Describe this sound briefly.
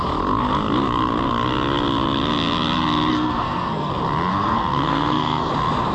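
Motocross bike engine, loud and close, revving up and dropping back again and again as the bike accelerates, shifts and slows around a dirt track.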